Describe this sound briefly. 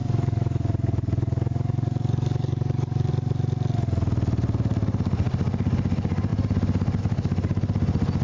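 ATV engine running steadily while riding over rough ground.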